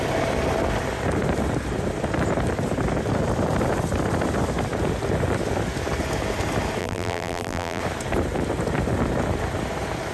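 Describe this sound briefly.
Utility vehicle's engine running while it drives across rough grass, with wind buffeting the microphone.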